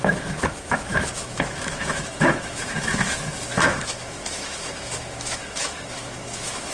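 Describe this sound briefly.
Sponge cake crumbs being pressed through a stainless steel mesh sieve into a glass bowl, with irregular scraping and light clinks of the metal mesh.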